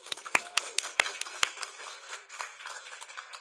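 Audience applauding. A few loud, close claps stand out in the first second or two over steady clapping from the room.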